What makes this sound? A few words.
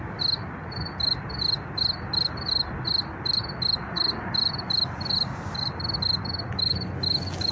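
cricket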